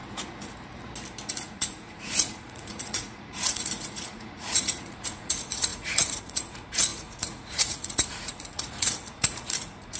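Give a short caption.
A chef's knife cutting an apple on a wooden cutting board. First come scattered slicing strokes with clicks of the blade on the board.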